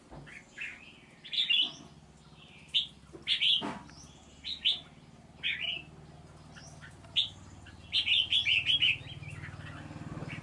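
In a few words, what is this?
bulbul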